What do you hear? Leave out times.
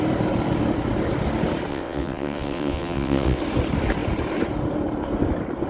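A vehicle engine running steadily, a constant low hum over a rumbling background.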